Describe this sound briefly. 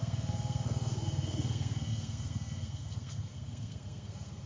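A motor vehicle's engine passing by.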